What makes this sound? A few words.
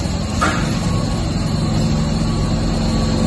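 subway car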